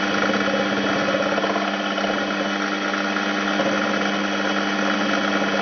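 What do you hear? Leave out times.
Small metal lathe running steadily, a low hum with a higher steady whine, while the tool takes a facing cut across a slug of home-cast aluminium.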